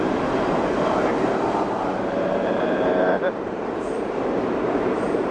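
New York City subway train pulling into the station: a loud, steady rumble of steel wheels on the rails, with a whine held from about one and a half to three and a half seconds in.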